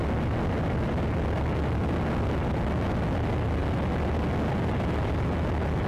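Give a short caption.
Gerle-2 light aircraft's engine and propeller running steadily in flight, heard from the open cockpit with wind rushing over the microphone; loud and unchanging.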